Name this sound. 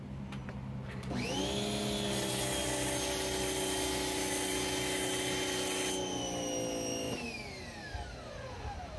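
pressure washer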